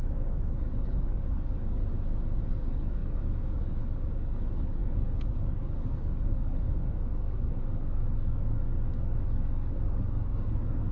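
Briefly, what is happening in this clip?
Steady low rumble of a car driving on city streets: engine and tyre road noise with surrounding traffic.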